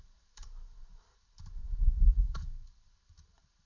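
A few faint, scattered keystroke clicks on a computer keyboard as a line of code is typed, with a low dull rumble in the middle.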